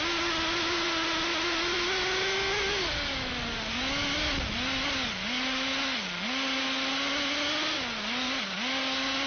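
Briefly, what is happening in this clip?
HSP nitro RC truck's small two-stroke glow-fuel engine, recorded from on board the truck. It starts at a low idle.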